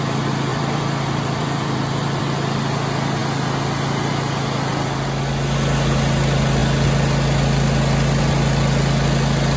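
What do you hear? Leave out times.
Kawasaki FS481V air-cooled V-twin mower engine running steadily, warming up after a breather gasket repair so it can be checked for oil leaks.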